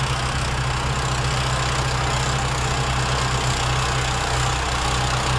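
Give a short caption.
John Deere 1032 walk-behind snowblower, modified with a 16 hp engine, running steadily under load while it throws snow, growing gradually louder as it comes closer.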